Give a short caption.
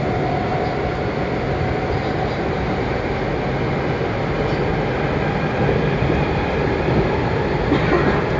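Steady running noise from inside a moving Washington Metro 7000-series railcar: the rumble and hiss of wheels on rail at speed.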